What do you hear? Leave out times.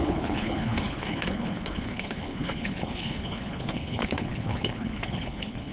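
Steady high-pitched insect chorus with a fast pulsing trill, over a faint outdoor background with scattered small clicks.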